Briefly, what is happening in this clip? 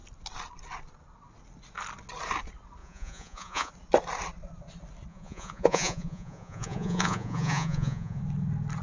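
Hands scooping and pressing loose, crumbly soil into a plastic tub: irregular crunching and scraping strokes of earth.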